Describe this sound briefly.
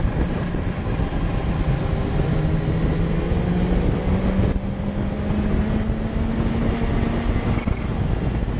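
Kawasaki sport motorcycle engine running under way, heard from the rider's position over heavy wind and road rush.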